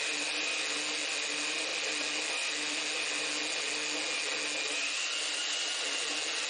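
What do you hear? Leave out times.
Metal-cutting band saw running and cutting through square steel tube.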